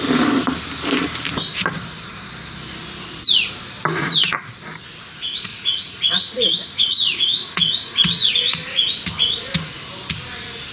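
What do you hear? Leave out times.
Birds chirping over and over with quick falling calls, mixed with sharp knocks of a stone roller pounding garlic and ginger on a flat stone grinding slab.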